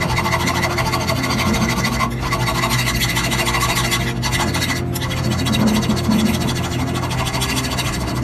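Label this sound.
knife grinding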